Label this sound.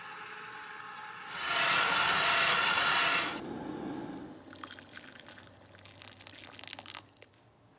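stand mixer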